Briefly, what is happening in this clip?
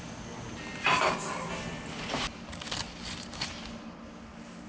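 Crunching bites into a raw baby carrot.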